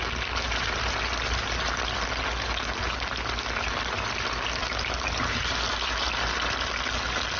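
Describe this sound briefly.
Slices of a steamed tofu-skin and seaweed vegetarian roll sizzling and crackling in a little oil in a frying pan.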